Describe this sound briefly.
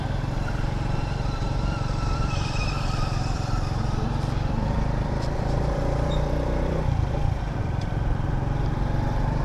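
Brand-new Honda CD-70's 72 cc single-cylinder four-stroke engine running steadily as the motorcycle is ridden along the road, at an even, gentle pace during its break-in.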